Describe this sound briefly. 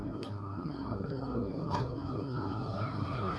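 Hot oil in a kadai sizzling with scattered crackles and pops.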